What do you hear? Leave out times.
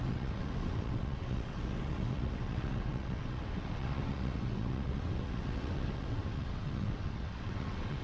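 Steady road noise of a car driving on a wet road in the rain: an even hiss of tyres and rain over a low road rumble.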